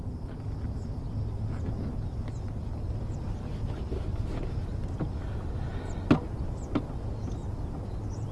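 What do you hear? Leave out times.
Countryside ambience.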